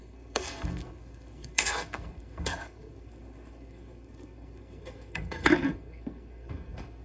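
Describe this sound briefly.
Metal spoon knocking and scraping against an aluminum pan of boiling soup while stirring.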